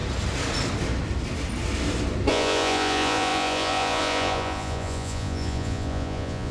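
Double-stack intermodal freight train rolling past, its well cars rumbling steadily on the rails. About two seconds in, a locomotive air horn sounds one chord for about two seconds.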